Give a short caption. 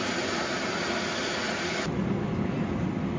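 Jet airliner noise on an airport apron: a steady broad rush with a thin high whine.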